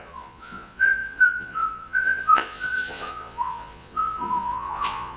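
A person whistling a tune in short held notes that step up and down between a few pitches, with a few sharp clicks in between.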